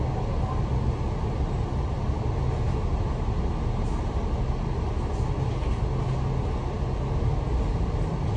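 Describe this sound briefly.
Steady drone inside a Citybus bus in service: engine and road noise mixed with loud air-conditioning, with a few faint clicks now and then.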